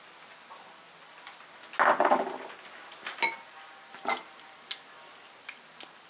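A small glass dish set down on a wooden table with a clatter about two seconds in, followed by a metal spoon clinking several times against a glass bowl and dish.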